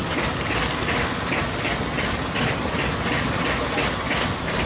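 Outrigger fishing boat's engine running steadily, with a regular mechanical clacking about three times a second.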